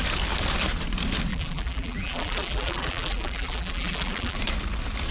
playing with few dry corn stalks - leftovers on the edge of the field
Markovci, Slovenia, 30 September 2012, 16:30